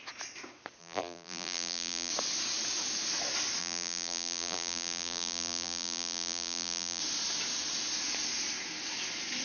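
A few clicks and knocks, then water from a kitchen tap starts gushing about one and a half seconds in and runs steadily into the sink.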